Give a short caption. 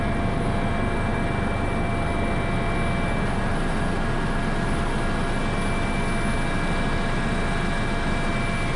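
Coast Guard helicopter in flight, heard from inside the cabin: loud, steady engine and rotor drone with a constant high whine.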